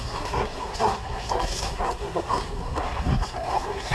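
Police dog panting rapidly as it runs, picked up close by a camera strapped to its back, with rustling as it pushes through grass and undergrowth.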